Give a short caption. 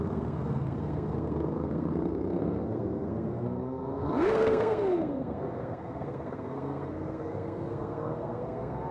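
A procession of motorcycles riding past one after another at low speed: a steady blend of many engines.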